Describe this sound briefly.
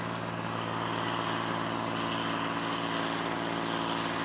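Rice combine harvester on crawler tracks running steadily while harvesting paddy: a constant diesel engine note with the machine's threshing and straw-handling noise.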